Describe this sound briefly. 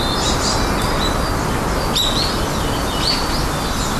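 Small birds chirping on and off over a steady low background noise.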